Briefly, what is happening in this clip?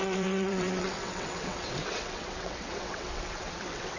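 Crickets singing in a high, continuous trill that swells and fades in patches, over the quiet lapping of sea waves.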